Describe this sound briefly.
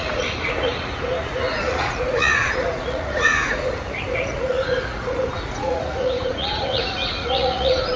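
Several birds calling outdoors.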